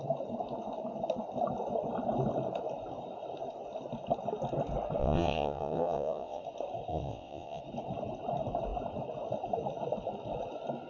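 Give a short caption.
Underwater water noise picked up by a camera in a dive housing: a steady rushing that swells and ebbs unevenly.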